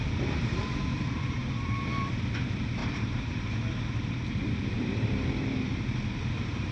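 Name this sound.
motorcycle engine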